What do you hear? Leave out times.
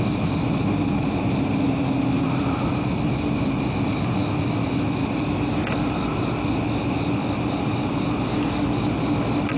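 Steady night chorus of crickets and other insects: several high, unbroken trills layered together over a low steady hum.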